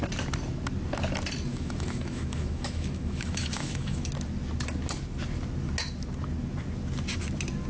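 Scattered small clicks and knocks of a camera mount being handled as the camera is turned to point down at a table, with two louder clicks a little past the middle, over a steady low hum.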